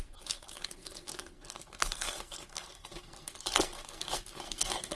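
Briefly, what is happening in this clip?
Plastic wrappers of baseball card packs being torn open and crinkled by hand.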